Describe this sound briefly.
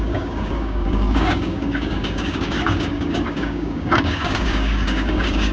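JCB backhoe loader's diesel engine running steadily under load as the backhoe digs into the hillside soil, with scattered knocks and clatters from the bucket working through earth and stones.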